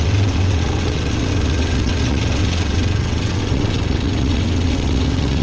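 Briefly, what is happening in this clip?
Motorboat engine running under way, a steady drone.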